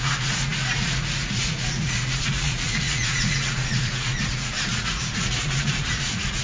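A board duster rubbed back and forth across a chalk blackboard in quick, even strokes, wiping off chalk writing.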